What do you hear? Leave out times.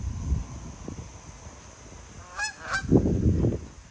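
A flock of geese honking as they fly over: short, repeated honks coming in clusters, with a few bursts of low rumble.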